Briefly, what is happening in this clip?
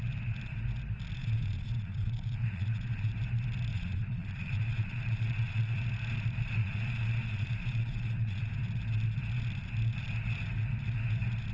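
Car on the move with steady engine and road noise.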